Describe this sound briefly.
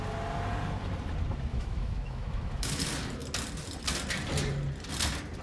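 A low steady engine hum.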